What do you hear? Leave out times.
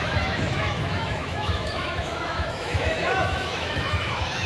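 Basketball bouncing on a hardwood court during play, with many indistinct voices of players, coaches and spectators calling and chatting, echoing in a large sports hall.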